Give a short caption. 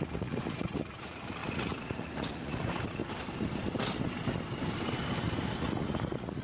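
Railway carriage rolling along, heard from an open window.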